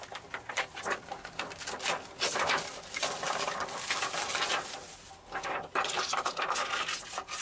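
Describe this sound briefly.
Thin clear plastic sheet crinkling and crackling as it is handled and folded into a see-through cake box, with small clicks and snaps of the creased plastic.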